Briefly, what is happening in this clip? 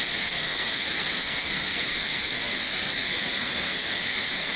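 Forest ambience.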